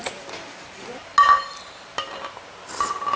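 Tableware clinking while eating: chopsticks and dishes knocking against a stainless steel bowl and plate, with one sharp ringing clink about one and a half seconds in and several lighter ringing clinks near the end.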